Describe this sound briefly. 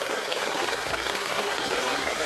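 Heavy rain falling steadily on flooded water and wet grass, an even hiss.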